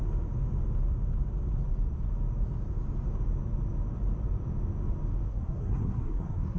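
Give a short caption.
Volkswagen Golf 7 1.6 TDI's four-cylinder turbodiesel driving at a steady pace: a steady low rumble of engine and road noise.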